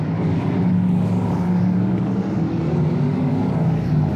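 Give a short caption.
Several non-winged sprint car engines racing at full throttle around a short oval. Their pitch keeps rising and falling as the cars power down the straights, lift into the turns and pass by.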